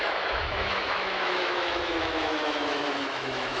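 A formation of Pilatus PC-9 single-engine turboprop trainers flying past overhead: a loud engine and propeller drone whose pitch falls steadily as the aircraft go by.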